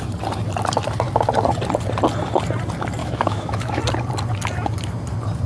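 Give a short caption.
A dog whining while whelping: several high cries that slide up and down in pitch, some drawn out.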